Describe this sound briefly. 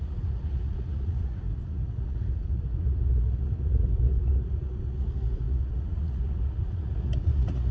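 A car driving along a road, heard from inside its cabin.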